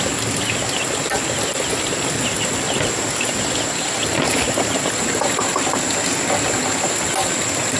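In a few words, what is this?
knife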